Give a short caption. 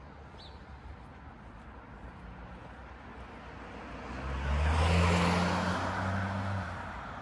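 Cars passing by on the street over a steady background traffic rumble. The loudest pass.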